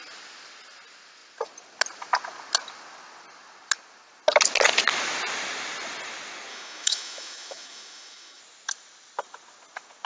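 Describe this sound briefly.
Aluminium soda cans clinking and tapping as they are set one on top of another into a tall stack: scattered light metallic clicks, busier in a few short runs.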